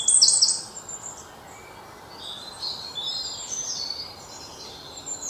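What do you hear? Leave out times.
Small birds chirping in fast, high-pitched trills and twitters, in bursts with gaps between.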